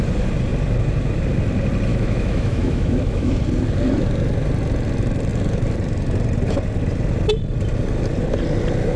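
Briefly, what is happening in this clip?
Motorcycle on the move: wind rushing over the rider's microphone with the engine running steadily underneath.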